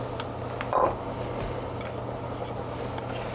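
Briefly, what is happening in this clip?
Lime halves being pressed in a handheld citrus squeezer.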